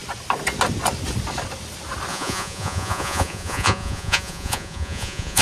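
Small metal clicks and clinks from needle-nose pliers and a parking brake shoe spring being worked into place, with a sharp click about three and a half seconds in and a quick run of clicks near the end.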